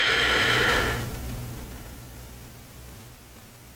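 A person breathing out once, an audible breathy exhale about a second long that fades away, followed by near silence.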